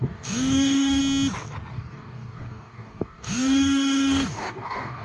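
A buzzer-like tone sounds twice, each time for about a second, with about two seconds between them. Each buzz holds one steady pitch, rising quickly at the start and dropping as it cuts off.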